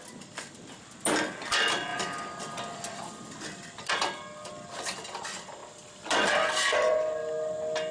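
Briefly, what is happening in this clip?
Irregular metal clanks, knocks and scraping as the rusted muffler and sheet-metal hood panel of a 1969 Ford 4000 tractor are worked loose by hand. Some knocks ring on briefly.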